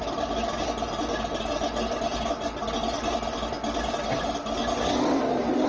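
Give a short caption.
Ford Ranger's 5.0 L 302 V8 with Hooker headers and MSD ignition revving hard in a burnout, the rear tyres spinning on wet pavement.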